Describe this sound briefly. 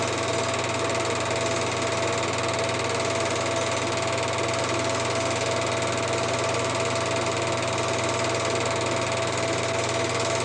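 Home-movie film projector running: a steady mechanical whir with a constant hum underneath, unchanging throughout.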